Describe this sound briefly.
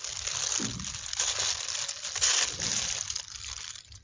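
A plastic bag crinkling and rustling as cats nose at it.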